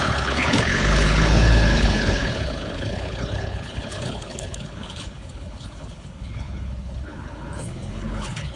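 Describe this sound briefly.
Mitsubishi Pajero Sport SUV engine revving up and falling back again and again as it crawls over steep grassy mounds, with several rising-and-falling swells in pitch.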